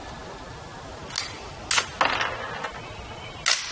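Unsuppressed shots from an AR-15 in 300 Blackout firing 220 grain subsonic handloads: four sharp cracks, one about one and a half seconds in, two close together near two seconds, and the loudest near the end.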